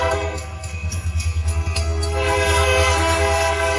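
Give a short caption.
Diesel freight locomotive's air horn sounding long blasts.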